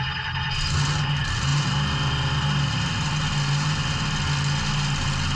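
Pontiac V8 drag-race engine running at idle, loud and steady with an uneven low beat.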